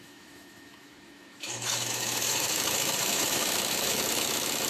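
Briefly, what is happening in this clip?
Vigorelli sewing machine with an all-iron mechanism running at speed and sewing a newly selected stitch pattern.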